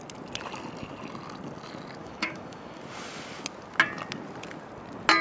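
Hot cocoa being poured from an enamel pot into insulated metal camp mugs: a steady pouring trickle with a few small metal clicks. Near the end comes a sharp metal clink that rings on briefly.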